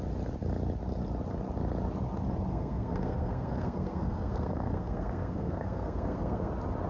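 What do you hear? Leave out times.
Domestic cat purring in a low, steady rumble while being stroked on the head.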